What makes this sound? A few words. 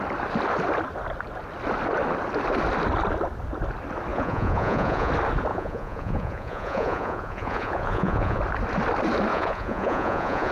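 waves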